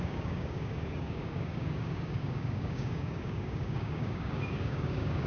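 Steady low engine rumble and road noise of a songthaew (open-backed pickup baht bus) moving slowly through street traffic, heard from on board.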